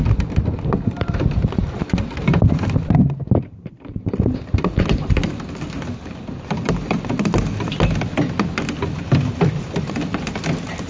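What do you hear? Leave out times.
Rain pattering on a hard surface.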